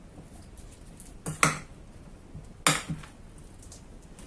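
A spoon stirring a thick mix of sour cream, mayonnaise, chopped mushrooms and herbs in a bowl, quietly, with a few clinks of the spoon against the bowl: two close together about one and a half seconds in, and one about three seconds in.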